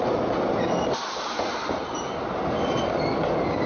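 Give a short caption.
GV-E400 diesel-electric railcar rolling over points into the station, its wheels clattering and giving short high flange squeals.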